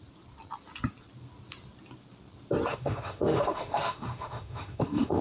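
Felt-tip marker writing on a whiteboard: a faint run of short scratchy pen strokes that begins about two and a half seconds in.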